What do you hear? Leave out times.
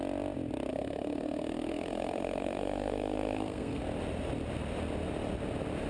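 Motorcycle engine running under way, heard from on the bike.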